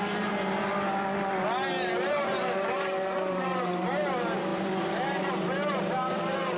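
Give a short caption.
Several four-cylinder Pony Stock race car engines running together at moderate revs, their pitches rising and falling and overlapping as the cars circle the track at reduced speed.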